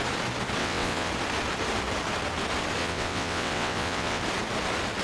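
FM tuner static: a steady hiss from a weak, distant station, the signal barely above the noise.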